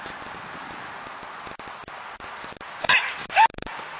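A protection-trained dog barks loudly twice in quick succession about three seconds in, as it goes into bite work on the helper's sleeve.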